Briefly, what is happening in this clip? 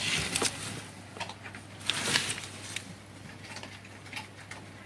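Scattered soft rustles and light knocks, a few louder clusters among them, over a steady low hum.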